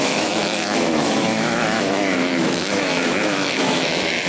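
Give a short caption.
Modified four-stroke 125 cc underbone motorcycles racing on a dirt track, their engines revving up and down continuously as they go round the course.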